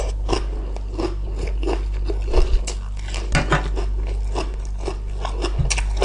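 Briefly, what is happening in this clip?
Close-up chewing and crunching of spicy papaya salad and raw leafy greens, many small irregular crunches and wet mouth clicks.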